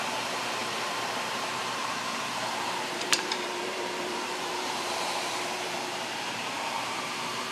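Shop vac running steadily, pulling a vacuum on a log splitter's hydraulic tank so the oil stays in while the pump's suction hose is off. A single sharp click about three and a half seconds in.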